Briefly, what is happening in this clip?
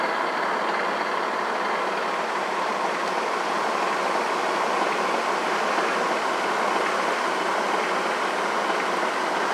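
Steady, unchanging mechanical whirring noise with faint steady tones running through it.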